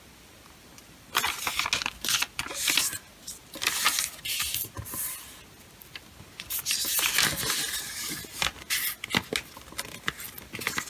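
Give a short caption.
Sheet of wrapping paper being folded and creased by hand.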